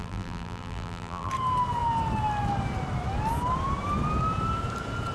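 Emergency vehicle siren in a slow wail, coming in about one and a half seconds in, its pitch falling, then rising, then falling again, over a low rumble.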